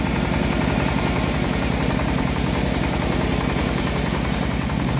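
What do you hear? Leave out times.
Homemade band sawmill running and sawing through a teak log.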